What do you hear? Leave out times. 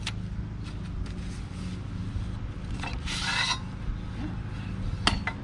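Sling chair fabric and its spline being pulled along the metal frame's channel.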